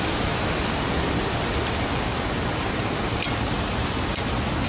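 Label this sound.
outlet button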